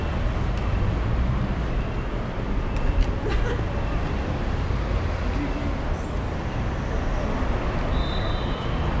Sint-Jans-Molenbeek, Belgium - Avenue Roovere
Just behind the building the sounds of the 'carrefour' are dimmed, easier to hear the quiet presence of people walking by.